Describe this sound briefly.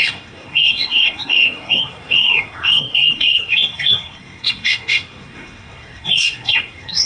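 A caged drongo singing: a fast, varied string of short whistled chirps and slurred notes, broken by sharp clicking calls.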